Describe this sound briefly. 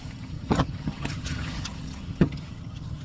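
Handling noise from a handheld phone being moved about: irregular sharp clicks and short scrapes over a steady low rumble.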